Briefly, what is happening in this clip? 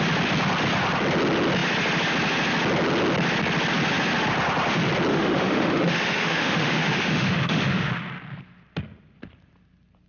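Sustained automatic gunfire, as in a film shootout.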